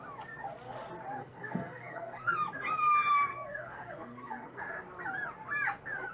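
Miniature dachshund puppies whining and yipping in short rising and falling cries, with one longer whine held for about a second around two and a half seconds in, the loudest, and another burst of cries near six seconds.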